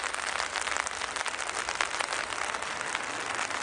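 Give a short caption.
Heavy rain hissing steadily.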